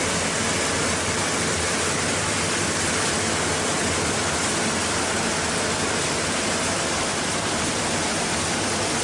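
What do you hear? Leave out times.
Plastic color sorting machine running: a steady, loud rushing hiss.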